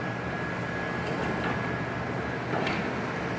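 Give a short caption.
Heavy diesel machinery running steadily: a terminal tractor and a log-handling excavator with a grapple working, with a low engine hum under a dense mechanical noise.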